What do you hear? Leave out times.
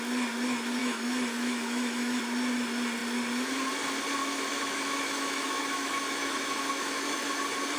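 Countertop blender pureeing hot cooked tomatoes, onion and banana pepper.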